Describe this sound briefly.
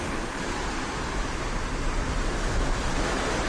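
Small Black Sea waves washing onto a sandy beach, with a murmur of distant beachgoers' voices.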